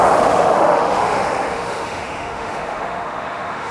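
Wind rushing past the microphone and tyre noise from an electric bike at speed under hard acceleration: a steady rush with no motor whine to be heard, loudest in the first second and slowly easing off.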